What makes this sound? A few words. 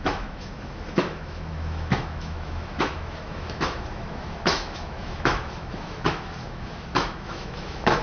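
footsteps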